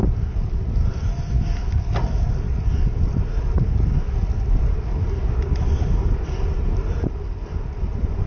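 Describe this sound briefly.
Wind buffeting a handlebar-mounted action camera on a road bike riding in the rain, a steady low rumble with tyre noise from the wet road. Scattered sharp clicks and knocks come from the bike over the road surface.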